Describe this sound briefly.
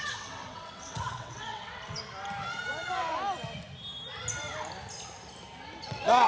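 Indoor volleyball play: players' calls and shouts, sneakers squeaking on the court and the ball being struck.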